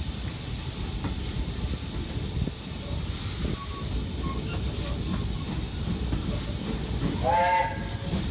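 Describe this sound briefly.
Steam train running, heard from an open carriage window.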